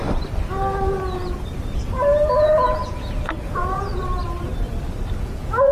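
A pack of hunting hounds baying in full cry on the trail of a white-tailed deer: several dogs' drawn-out calls at different pitches, overlapping in bouts about every second or so. There is one sharp click about three and a half seconds in.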